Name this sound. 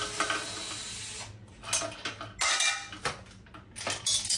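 drill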